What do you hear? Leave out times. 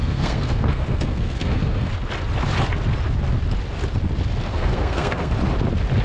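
Wind buffeting the microphone aboard a sailboat under way, a heavy continuous rumble with irregular gusty crackles, over the rush of water along the hull.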